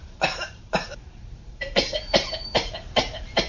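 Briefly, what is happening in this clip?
A man coughing in a rapid string of short, irregular coughs, putting it on to seem sick.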